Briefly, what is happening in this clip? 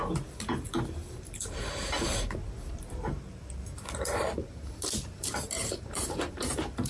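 Metal chopsticks clicking and scraping against a foil-lined tray and a bowl while picking up small scraps of noodles, with chewing in between.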